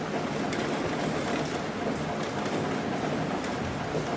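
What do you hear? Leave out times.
Steady rain falling: an even hiss with many sharp drop ticks scattered through it.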